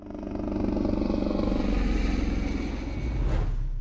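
Helicopter engine and rotor running steadily with a fast, even pulsing beat. A sharp swish comes about three and a half seconds in.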